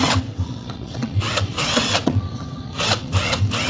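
Cordless drill/driver driving screws for a strobe light into a plastic mower fender. It runs in several short bursts, each with a whine that rises and falls.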